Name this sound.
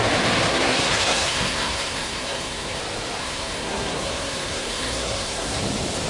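ocean waves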